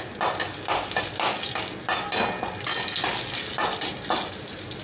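Whole spices (cumin, dried red chillies, bay leaf) sizzling and crackling in hot mustard oil in a kadhai while a spatula stirs and scrapes them, with sharp clicks about twice a second over a steady frying hiss: the tempering (tadka) stage.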